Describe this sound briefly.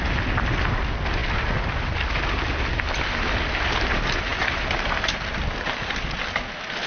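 Wind buffeting a camera microphone on a mountain bike ride at speed, with mountain bike tyres crackling over a dry dirt trail.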